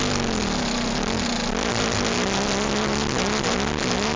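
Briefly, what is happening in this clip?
Four-stroke glow engine of a NexSTAR 46 RC model airplane on a ground run, revved up and down a few times.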